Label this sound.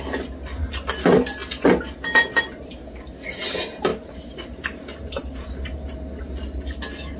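chopsticks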